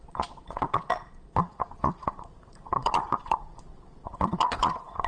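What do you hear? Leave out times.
Raw ribs squelching and slapping wetly as they are tossed by hand in a liquid marinade in a glass bowl.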